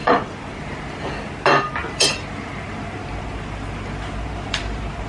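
Knife and fork clinking against ceramic plates while eating: three sharp clinks in the first two and a half seconds and a lighter one near the end.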